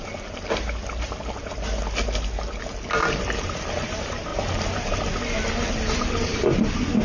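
Steel ladle stirring mutton curry in a metal handi, the gravy sloshing, with a sharp metal clank against the pot about two and a half seconds in. Near the end, three quick metal clinks as the lid is set on the pot.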